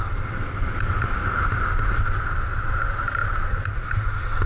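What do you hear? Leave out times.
Wind rushing and buffeting over a helmet camera's microphone while skiing downhill, over a steady hiss of skis sliding on snow, with scattered small clicks and knocks.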